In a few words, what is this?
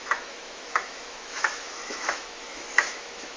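pendulum clock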